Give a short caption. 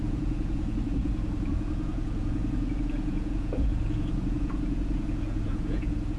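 Fishing boat's engine running steadily at low speed, a continuous low rumble, with faint voices now and then.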